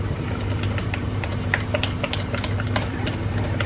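Spatula stirring thick soap batter in a plastic jug, clicking and tapping irregularly against the jug's sides, more often in the second half. A low steady hum runs underneath.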